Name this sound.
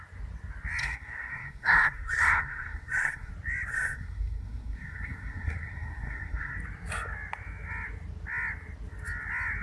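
shrike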